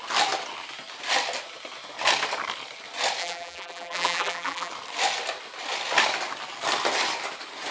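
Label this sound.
toy car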